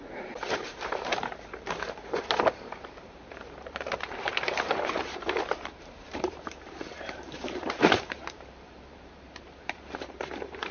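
Large white plastic sheet being unfolded and handled, faintly crinkling and rustling in scattered bursts, with one sharper rustle about seven and a half seconds in. This is the roof-covering sheet being readied for the hut's roof lathing.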